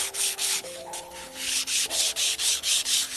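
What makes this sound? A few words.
sandpaper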